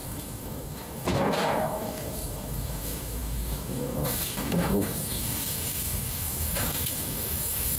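Beef burger patties sizzling on a charcoal grill's grate, a steady hiss that grows brighter from about halfway through. A loud sudden sound comes about a second in, and a sharp metallic click near the end as tongs reach in to turn the patties.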